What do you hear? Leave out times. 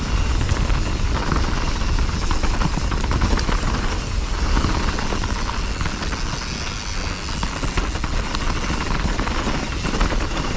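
Privateer 161 enduro mountain bike descending a rocky dirt trail: tyres rolling over dirt and rocks and the bike rattling with sharp knocks over bumps, under a steady heavy rumble of wind on the camera microphone.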